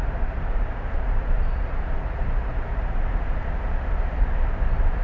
Sydney NSW, Australia - Harbour Tunnel
A drive through the Sydney Harbour Tunnel.
Port Jackson NSW, Australia, December 2015